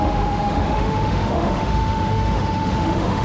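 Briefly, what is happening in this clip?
Steady rushing noise of a log flume ride in its dark interior, with long pitched tones that waver in pitch.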